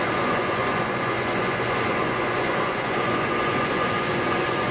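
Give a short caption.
Timesaver 37-inch single-head wide belt sander running steadily, a continuous machine hum with several steady tones.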